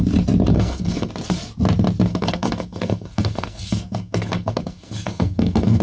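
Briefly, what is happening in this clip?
Fingers and palm scratching and rubbing on sheetrock (painted gypsum drywall).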